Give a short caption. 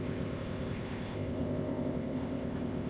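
Honda Super Cub C125's single-cylinder engine, heard from on board over wind and road noise. It runs steadily.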